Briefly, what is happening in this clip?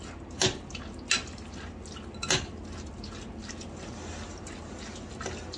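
Spoon stirring a salad dressed with sour-cream sauce in a glass bowl: soft wet squelching, with four sharp clicks of the spoon against the glass.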